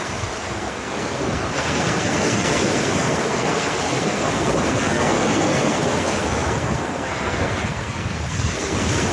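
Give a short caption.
Small sea waves washing in over a shallow pebble-and-rock shore.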